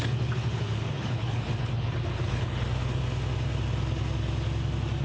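A truck's diesel engine droning steadily at motorway cruising speed, with tyre and road noise, heard inside the cab.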